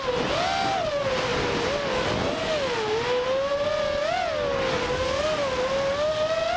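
Racing quadcopter's brushless motors and propellers (Cobra 2206 2100KV) whining in flight, the pitch rising and falling again and again as the throttle changes, over a rush of wind noise.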